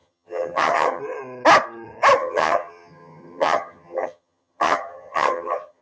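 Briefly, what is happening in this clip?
A big dog barking repeatedly at close range, in quick runs of short, sharp barks, mixed with longer drawn-out, wavering vocalizations, a 'talking' sort of grumble and moan.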